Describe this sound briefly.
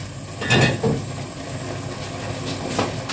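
Spatula scraping and knocking against a metal wok as nearly finished adobo is stirred.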